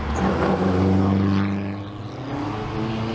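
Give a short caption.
Rally car engines revving hard and passing close by, the pitch climbing and dropping again and again as the cars accelerate through the gears and lift off.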